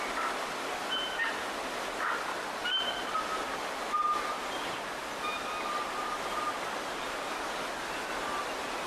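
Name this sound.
waterfall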